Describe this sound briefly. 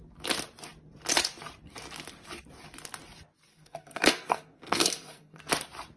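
Hands kneading, stretching and pressing slime, making irregular sticky pops, clicks and crackles.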